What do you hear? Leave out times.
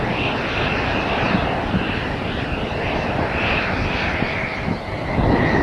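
Mitsubishi F-2B fighter's single F110 turbofan running as the jet taxis: a steady high whine over a low rumble.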